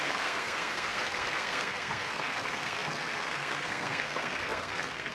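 Audience applauding, a dense steady clapping that thins out near the end.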